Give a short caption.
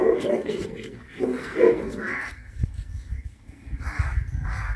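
Animal calls.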